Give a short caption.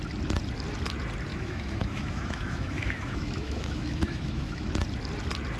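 Water spilling over the low concrete steps of a narrow garden channel, a steady rush with a few faint clicks.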